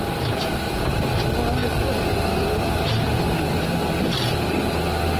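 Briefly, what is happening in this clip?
A pickup truck being pushed by hand down off a car trailer: a low steady hum with a few scattered clicks and knocks from the truck and trailer as it edges forward.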